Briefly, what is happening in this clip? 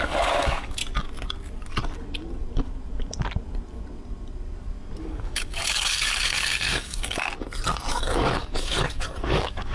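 Close-up crunching and chewing of ice: bites of a hard, hollow frozen ice ball's shell and the fluffy frost crystals grown inside it, in quick crackling crunches.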